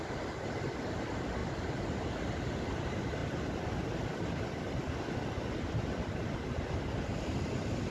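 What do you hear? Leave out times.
Fast mountain stream rushing over a boulder-strewn bed.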